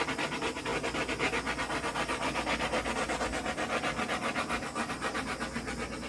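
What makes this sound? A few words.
dog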